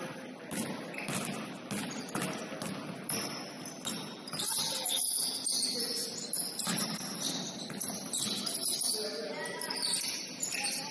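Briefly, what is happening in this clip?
Basketball game sounds on a hardwood gym floor: a ball bouncing in irregular thuds, sneakers squeaking in short high chirps, and players' voices calling out now and then.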